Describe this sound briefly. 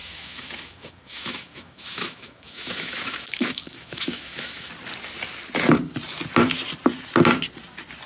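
Hands squeezing and poking slime.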